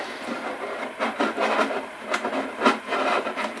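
Thin clear plastic pop bottle rubbing and crinkling against a balsa wood plug as the plug is slid into it: an uneven scraping rustle with a few light clicks.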